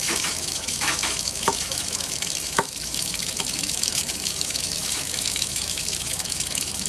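Tap water pouring steadily onto a wet wooden cutting board, with two sharp clicks about one and a half and two and a half seconds in, from the knife knocking against the board.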